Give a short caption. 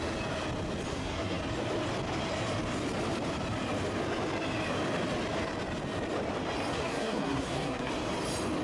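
Intermodal freight train's loaded well cars rolling past close by: a steady rumble of steel wheels on rail with rhythmic clicks over the rail joints.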